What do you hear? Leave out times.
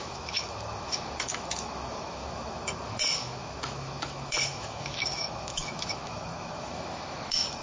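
Sharp clicks of a knapping tool striking the edge of a silicified coral point as it is flaked. A few scattered, louder strikes come first.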